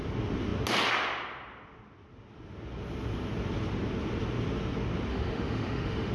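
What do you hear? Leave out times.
Gunshots from an Anschutz MSR RX22 semi-automatic .22 LR rifle.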